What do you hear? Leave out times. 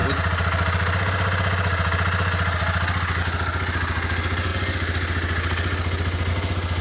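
SYM Wolf SB250Ni motorcycle's 250 cc fuel-injected, liquid-cooled engine idling steadily.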